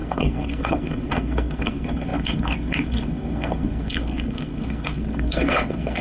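Close-up chewing of a mouthful of Subway sandwich on flatbread: soft wet mouth sounds with irregular smacking clicks, a louder cluster about five and a half seconds in.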